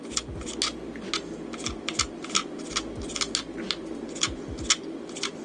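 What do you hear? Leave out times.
Kitchen knife dicing raw shrimp on a wooden cutting board.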